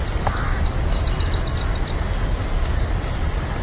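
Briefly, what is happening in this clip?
Open-field ambience: a low rumble of wind on the microphone under a steady high whine.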